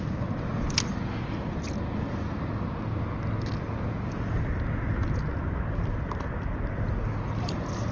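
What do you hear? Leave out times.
A motor's steady low hum under a rushing noise of wind and water, with scattered light clicks and taps.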